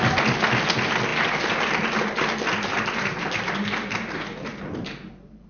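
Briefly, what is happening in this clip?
Conference audience applauding a speaker, many hands clapping together.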